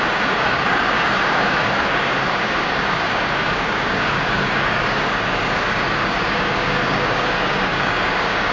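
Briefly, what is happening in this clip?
Steady idling traffic noise from vehicles stopped at a red light, with a low engine hum that comes and goes, likely from the garbage truck idling close alongside.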